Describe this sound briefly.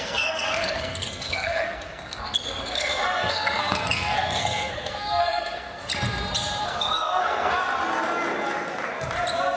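Live basketball game sound in a large gymnasium: the ball bouncing on the hardwood floor amid overlapping shouts and voices from players and benches, with the echo of the hall.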